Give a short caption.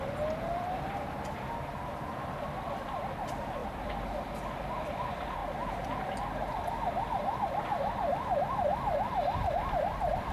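An emergency vehicle siren sounding. It first makes a slow wail that falls and rises again.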